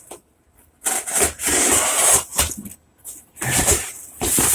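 Knife slitting the packing tape on a cardboard box: one long cut about half a second in, then two shorter ones near the end.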